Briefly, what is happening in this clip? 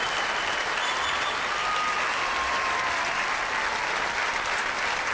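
Theatre audience applauding.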